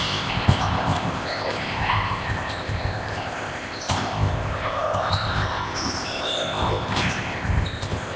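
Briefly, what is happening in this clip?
Indoor volleyball gym: volleyballs being bounced and struck on a hard court, with players' voices in the background, echoing in a large hall.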